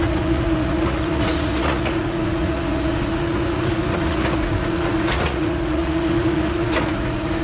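A machine motor running steadily at one constant pitch, with a few faint clicks.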